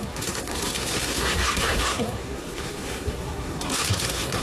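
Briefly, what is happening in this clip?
Kitchen preparation.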